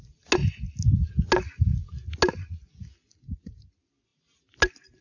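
Wooden baton striking the spine of a Bark River Bravo-2 knife as it is driven down into a log round to split it: three sharp knocks about a second apart, then a fourth after a short pause.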